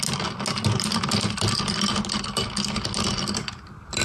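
A glass straw stirring ice cubes in iced coffee: rapid clinking and rattling of ice and straw against a ribbed glass tumbler, dying away near the end.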